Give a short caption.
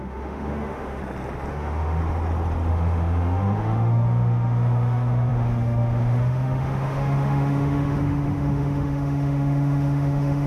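Supercharged four-cylinder engine of a 2017 Yamaha FX SVHO jet ski accelerating to full throttle.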